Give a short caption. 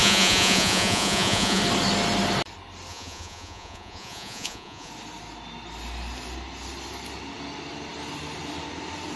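Class 175 diesel multiple unit running at the platform.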